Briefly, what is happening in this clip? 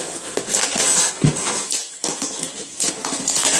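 Cardboard Priority Mail box being pulled and torn open by hand: irregular crackling, ripping and rustling of the cardboard and its flaps.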